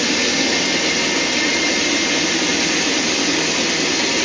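Rotovac rotary carpet extraction machine running steadily as it scrubs and vacuums soiled carpet, making an even, unbroken hiss.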